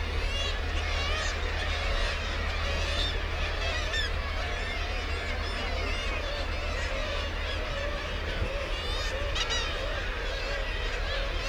Bempton, UK - Kittiwake soundscape ...
Kittiwake soundscape ... RSPB Bempton Cliffs ... kittiwake calls and flight calls ... guillemot and gannet calls ... open lavalier mics on the end of a fishing landing net pole ... warm ... sunny morning ...
Bridlington, UK, 22 July 2016